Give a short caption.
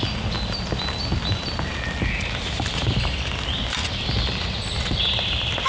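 A metal utensil clinking and scraping in a small outdoor pan, a few sharp clinks.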